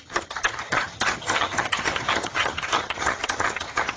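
A small audience clapping hands in applause. It starts just after the opening, holds steady, and thins out near the end.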